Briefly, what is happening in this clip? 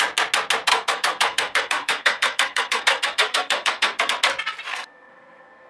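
Electric welding on a steel rail.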